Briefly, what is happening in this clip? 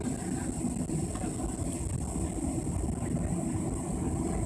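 Steady cabin noise of a Southwest Airlines Boeing 737 taxiing at low thrust: a low rumble with a steady high whine from the jet engines.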